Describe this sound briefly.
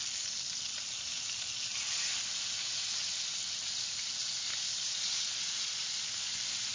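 Salmon fillets frying in butter in a pan: a steady sizzling hiss with small pops and crackles.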